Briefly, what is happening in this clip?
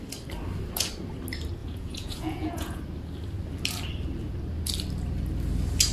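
A man eating from a bowl with chopsticks: close chewing and mouth sounds, with scattered short clicks of the chopsticks against the porcelain bowl.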